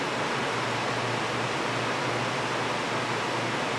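Steady, even hiss of background noise, with no distinct sounds over it.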